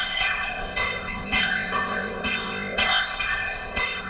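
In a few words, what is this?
church bells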